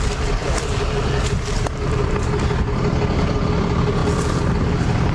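Truck engine running steadily; its low hum firms up and gets a little louder about two seconds in.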